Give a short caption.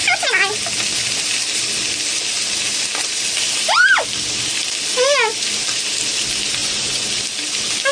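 Pork sizzling steadily as it grills in a hot pan, with a few short, high, bending whines breaking in now and then.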